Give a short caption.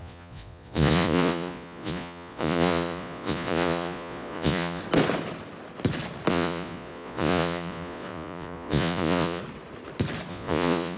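Fireworks display.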